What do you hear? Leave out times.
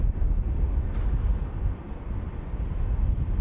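A Dash 8 Q400 turboprop on the runway, its propellers giving a steady low hum over engine rumble.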